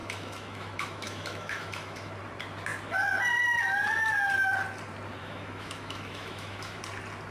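Wire whisk clicking and tapping against a ceramic bowl as it beats a thin semolina batter. About two and a half seconds in, a rooster crows once for about two seconds, the loudest sound.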